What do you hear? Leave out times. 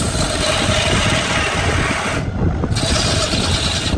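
Wood lathe spinning a large cylindrical blank while a hand-held gouge cuts into it.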